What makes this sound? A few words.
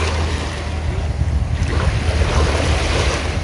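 waves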